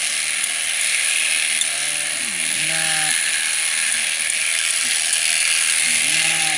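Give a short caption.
Electric sheep-shearing handpieces running through fleece, a steady high buzz and clatter of the cutting comb with frequent small ticks.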